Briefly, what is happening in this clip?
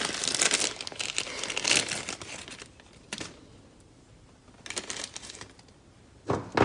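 Small clear plastic bag of fuel-injector rebuild-kit rubber grommets crinkling as it is handled and its grommets are shaken out into a hand. The bursts come in bunches.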